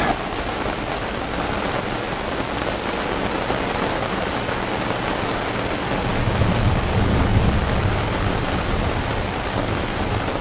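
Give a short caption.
Heavy rain falling steadily in a thunderstorm.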